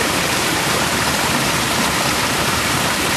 Užpaliai, Lithuania, old watermill
the waterflow under the old watermill